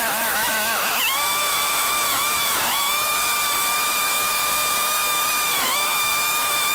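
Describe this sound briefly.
Snowmobile running along a snowy trail.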